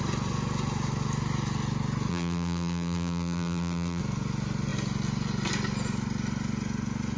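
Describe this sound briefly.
Small riding lawn mower's engine running steadily while mowing, growing louder as it comes closer.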